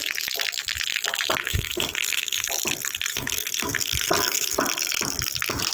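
Water gushing and splashing in a steady hiss, full of irregular splashes: a full ferrocement storage tank overflowing.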